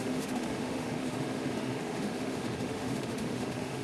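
Light single-engine airplane's engine idling, its two-blade propeller turning slowly, a steady drone heard from inside the cabin while taxiing.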